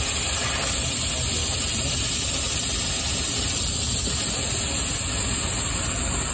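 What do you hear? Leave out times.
Sprayer nozzle hissing steadily while a treatment is sprayed.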